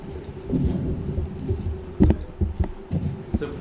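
Microphone handling noise: dull thumps, rubbing and a few sharper knocks as the mic is worked against its stand and clip, heard through the hall's PA over a steady low hum. The sharpest knocks come right at the start, a little past halfway and near the end.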